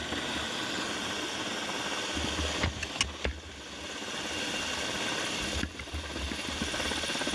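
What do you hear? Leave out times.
UH-60 Black Hawk helicopter hovering low overhead: loud, steady rotor and turbine noise.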